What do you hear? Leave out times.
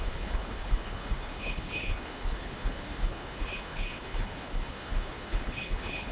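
Pointing dog's beeper collar sounding its on-point alarm.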